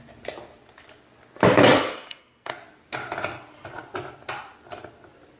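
Handling noise from a multimeter and its test leads: plastic clicks, knocks and rattles as the probes are pushed into a battery adapter's terminals, the loudest a short clatter about one and a half seconds in, followed by several smaller clicks.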